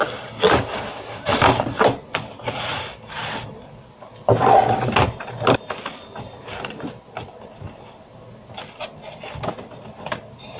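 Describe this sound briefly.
Cardboard box and plastic packaging being handled and unpacked: cardboard rubbing and scraping as the inner tray slides out, with scattered clicks and knocks on a wooden desk.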